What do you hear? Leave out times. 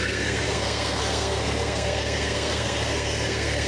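Mahindra 575 DI tractor's diesel engine running steadily under load while it pulls a scraping implement through dry soil.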